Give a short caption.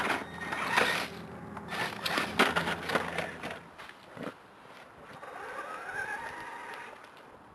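Traxxas E-Maxx electric RC monster truck crawling over a stone wall: its tyres and plastic chassis scrape and clatter on the rocks with many sharp knocks over the whine of its electric motors.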